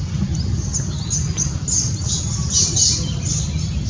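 Short, high-pitched animal chirps and squeaks repeating over a steady low rumble, busiest from about a second in.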